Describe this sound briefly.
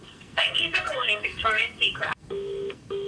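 Mobile phone on speaker placing a call.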